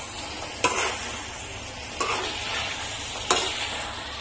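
Mutton liver sizzling in a hot pan as it is stirred with a spoon, with three sharp knocks of the spoon against the pan about a second and a half apart. The liver is being fried down until the last of its liquid dries off.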